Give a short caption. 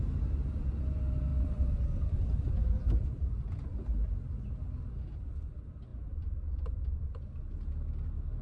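Car engine and road noise heard from inside the cabin while driving.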